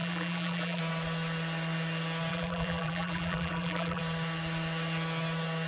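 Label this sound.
palm sander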